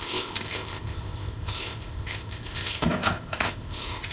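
Light clicks and rattles of small plastic parts of a foldable push-up board being handled, with a slightly louder cluster of clicks about three seconds in, over a low steady hum.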